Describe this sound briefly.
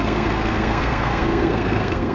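Go-kart engine running hard on a lap, its note rising and falling with the throttle, with a few brief dips where it eases off.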